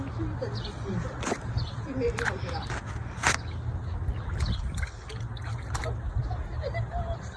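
A baby splashing in a shallow plastic kiddie pool: soft sloshing with a few sharp slaps of the water, the clearest about three seconds in. Faint vocal sounds and a low steady rumble run underneath.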